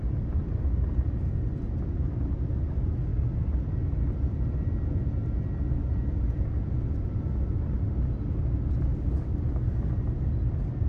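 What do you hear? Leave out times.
Steady low rumble of an Air Premia Boeing 787-9 in flight: engine and airflow noise as heard in the passenger cabin, unchanging throughout.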